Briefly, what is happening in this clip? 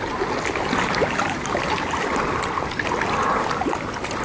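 Water lapping on a freezing lake, with scattered light clicks and tinkles of thin, broken-up ice. Wind buffets the microphone in the latter part.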